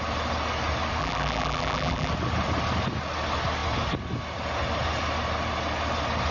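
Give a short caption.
Crane truck's Caterpillar C12 diesel engine running steadily under PTO load, driving the crane hydraulics while the boom slews, with a steady high whine over the engine note. The sound dips briefly a few times.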